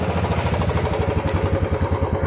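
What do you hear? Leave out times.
Motorcycle engine running at idle with a steady, rapid, even beat.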